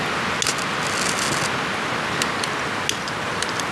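Butane utility lighter's piezo igniter clicking twice, once about half a second in and again about three seconds in, over a faint steady hiss.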